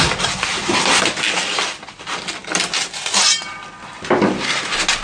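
Cardboard bottle tube and crumpled packing paper rustling and scraping as the tube is lifted from a box and a glass bottle is slid out of it, with a short squeaky scrape about three seconds in.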